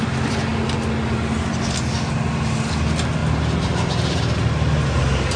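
Steady low mechanical hum with a few faint taps over it; the hum swells a little in the middle.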